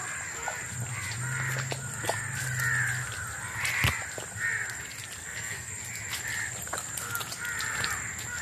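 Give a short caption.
A dense chorus of many birds calling and chattering.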